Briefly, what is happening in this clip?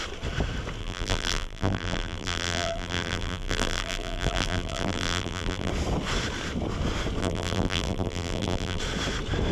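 Wind noise on the microphone mixed with the steady roar of gravel-bike tyres on a dirt road, broken by many small knocks and rattles as the bike jolts over bumps on a descent.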